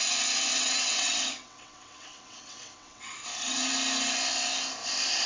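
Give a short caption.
Parting tool cutting into spinning wood on a lathe to part off a turned finial, a hissing scrape.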